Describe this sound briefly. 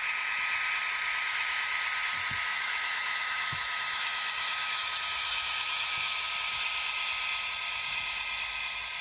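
Sound decoder of an HO-scale REE Models SNCF BB 67300 diesel locomotive playing its diesel engine sound through the model's small speaker.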